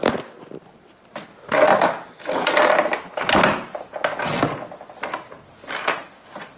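Objects being cleared off a wooden desktop by hand: a sharp knock, then several scrapes and clatters as things slide across the wood, ending in lighter brushing of hands over the bare surface.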